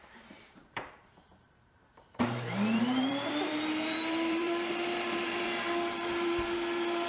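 A NutriMill electric impact grain mill switching on about two and a half seconds in, after a single click. Its motor spins up with a rising whine, then runs loud and steady as it grinds wheat into fine flour.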